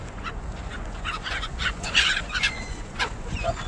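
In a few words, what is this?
gull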